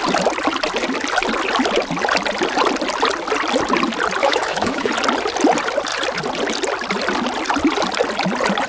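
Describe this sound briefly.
Gentle lake waves lapping: a steady wash of water full of small, irregular splashes and trickles, with no large swells breaking.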